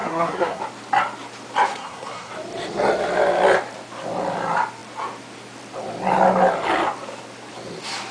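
Two dogs, a wolf–Akita mix and a cocker spaniel, growling while they play-fight, in three rough bouts with a couple of short sharp sounds between them. It sounds mean but is play.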